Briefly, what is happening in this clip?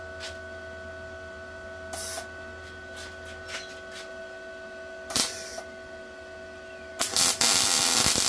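MIG welding arc from an Arccaptain MIG 200 crackling in separate runs on a motorcycle exhaust catalyst shell. There is one brief tack.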